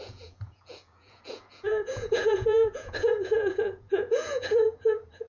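A young woman sobbing and whimpering in high, wavering, broken cries from about one and a half seconds in, after some short, faint breathy sounds. The crying cuts off suddenly near the end.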